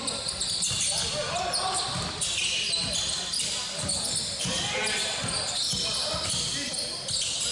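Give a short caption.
A basketball bouncing on a hardwood court, with repeated short thuds, alongside sneakers squeaking on the floor and players' voices, echoing in a large hall.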